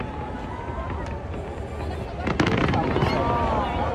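Fireworks going off, a continuous crackling with bangs, over the chatter and calls of a crowd. A louder cluster of bangs comes about two and a half seconds in.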